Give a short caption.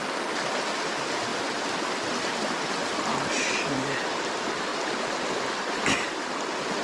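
Steady rush of a small, shallow river running over rocks and gravel.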